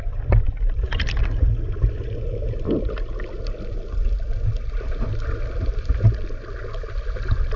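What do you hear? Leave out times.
Seawater heard from a submerged camera: a steady, muffled low rumble of water moving around the camera.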